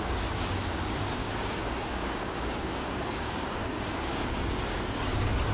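Steady rain falling on a wet tiled passage: an even hiss with faint scattered drop ticks.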